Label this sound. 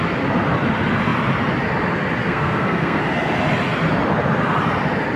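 electric locomotive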